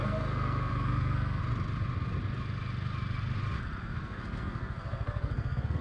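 Sport motorcycle engine running at low, steady speed while riding over a dirt track. It eases off briefly around three and a half to four and a half seconds in and picks up again near the end.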